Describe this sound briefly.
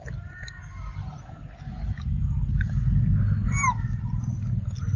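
A macaque chewing and munching fruit close by.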